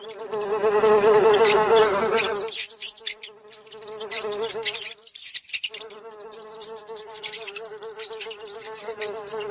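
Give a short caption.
A fly buzzing steadily, swelling louder and fading again several times as if passing close, with a thin patter of high clicks over it.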